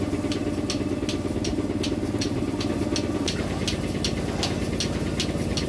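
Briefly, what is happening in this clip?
Electric vacuum pump of a portable cow milking machine running with a steady hum.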